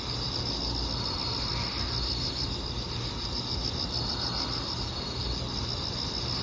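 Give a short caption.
Crickets chirping at night in a steady, unbroken chorus.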